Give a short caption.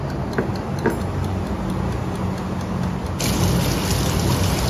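A wind-up kitchen timer being twisted by hand, a quick run of clicks as the dial is set.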